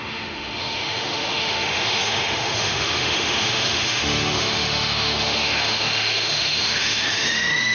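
Jet airliner passing low overhead: a loud rush of engine noise that swells over the first couple of seconds and then holds, with high whining tones, one of which glides up and then falls away near the end.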